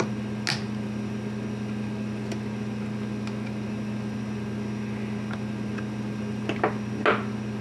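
A few sharp clicks of needle-nose pliers and loosened diodes against the charger's metal heat sink: one just under a second in, then two near the end, the last the loudest, over a steady low hum.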